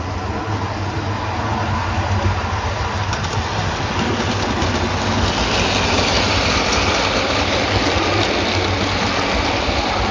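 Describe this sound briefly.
Bachmann OO gauge GWR Hall class model locomotive and its coaches running along the track, a steady rumble of wheels on rail that grows louder as the train comes close.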